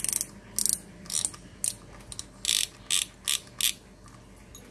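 Shimano spinning reel worked by hand: a quick run of ratchet clicks at the start, then about seven short bursts of gear noise as the handle is turned in quick spins.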